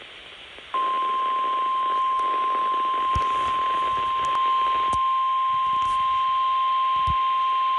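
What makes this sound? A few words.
weather radio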